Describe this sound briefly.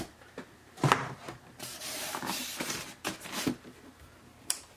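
Cardboard packaging and its styrofoam insert being handled.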